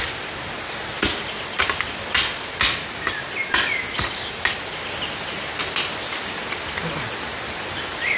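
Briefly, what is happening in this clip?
Hand hoe chopping into stony soil.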